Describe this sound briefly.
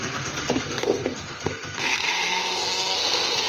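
Electric blender grinding slices of bread into crumbs, its motor running in two bursts.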